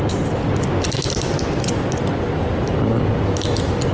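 Aluminium foil crinkling in quick light crackles as a foil strip is twisted around a lock of hair for a perm curl, thickest about a second in.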